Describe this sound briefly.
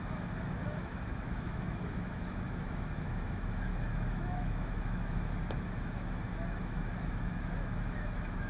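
An engine runs steadily with a continuous low drone, under indistinct voices.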